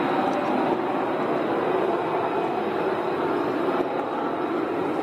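Lockheed Martin F-22 Raptor in flight, its twin F119 turbofan engines giving a loud, steady jet roar.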